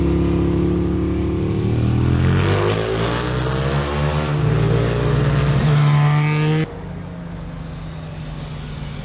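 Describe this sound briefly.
Motorcycles passing close by one after another, their engines revving up and down with stepped changes in pitch as they shift gears.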